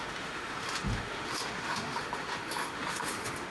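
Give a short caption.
Small metal clamp parts and screws clicking and clinking as they are handled and fitted into the holes of an MDF spoilboard: a scatter of light ticks.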